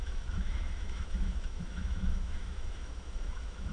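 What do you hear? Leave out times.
Wind buffeting the camera microphone, a low rumble that rises and falls, with faint bird calls repeating over it.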